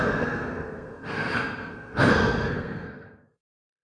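A person's heavy, laboured breaths, three in a row, each swelling and fading, the last dying away, dramatising the inhalation of toxic smoke.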